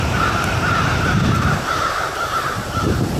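Crows cawing, a run of harsh calls that goes on until about two and a half seconds in, over a low outdoor rumble.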